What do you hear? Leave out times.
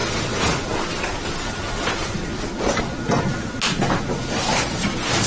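Rustling and handling noises over a steady background hiss.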